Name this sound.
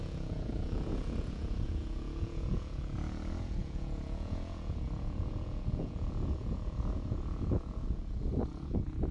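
motorcycle engine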